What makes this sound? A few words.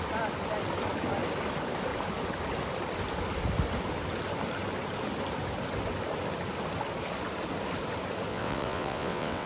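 stream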